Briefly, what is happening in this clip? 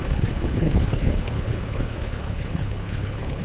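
Case LA tractor's engine running steadily at low speed while hitched to a pulling sled.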